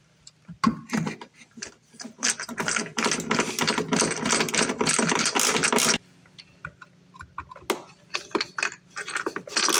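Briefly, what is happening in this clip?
Close handling noise.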